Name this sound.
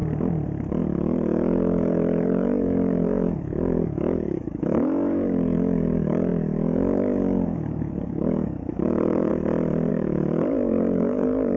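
dirt bike engine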